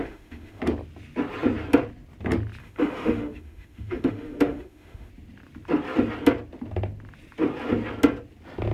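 Plastic scraping and clicking in short, irregular strokes as the exercise bike's pedal crank is turned by hand. The crank's plastic is rubbing against the inside of the pedal unit's plastic casing, a fault in the newly assembled machine.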